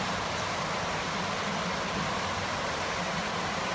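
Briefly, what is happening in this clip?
Steady rushing of an indoor pool's circulating water, with a faint low hum underneath that stays constant throughout.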